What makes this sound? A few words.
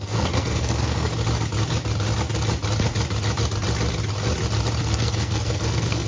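car engine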